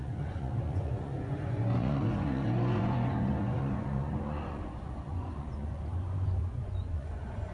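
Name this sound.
rooster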